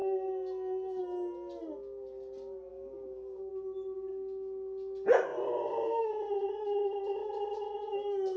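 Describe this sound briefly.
Dog howling in long, drawn-out howls.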